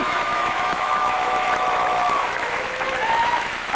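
Studio audience cheering and applauding, with long held shouts above the clapping that fade about halfway through.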